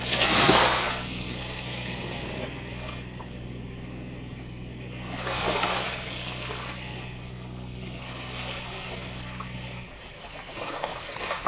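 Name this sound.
ocean waves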